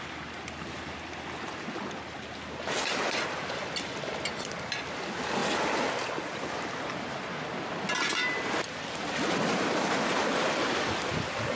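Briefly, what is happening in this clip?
Sea waves washing onto the shore in slow swells.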